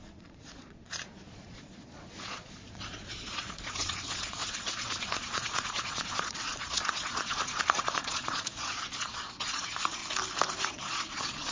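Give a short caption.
Metal spatula scraping and stirring wet plaster paste against the wall of a mixing bowl in fast, rasping strokes: the plaster is being mixed hard to work out the lumps.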